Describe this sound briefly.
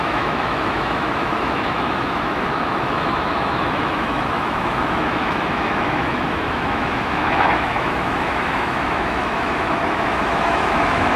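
The Dash 8-400's two turboprop engines and six-bladed propellers give a steady drone with a faint steady whine running through it through the landing and rollout.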